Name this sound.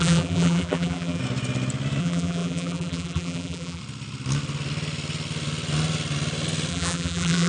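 tractor engine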